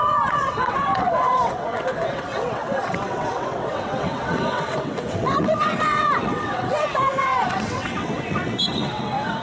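Spectators shouting at a youth football match: long, high-pitched calls near the start and again around five to seven seconds in, over a low background of crowd noise, with a few short knocks.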